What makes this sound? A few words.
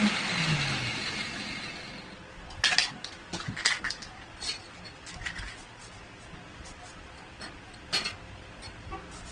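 angle grinder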